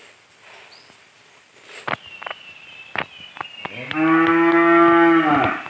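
A cow mooing once: one long, low call of under two seconds that rises in pitch at the start and drops away at the end. A few sharp clicks come before it.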